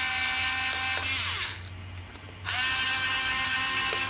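Dremel cordless electric screwdriver running as it backs out the battery screws of a gas detector. It runs, winds down with a falling pitch about one and a half seconds in, then starts again about a second later and runs until near the end.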